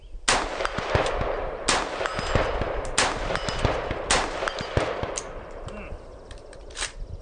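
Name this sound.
rifle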